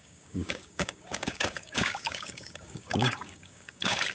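Water sloshing and splashing in a fishing bag as a live giant gourami is held in it, with a dozen or so irregular sharp slaps and splashes, the loudest near the end.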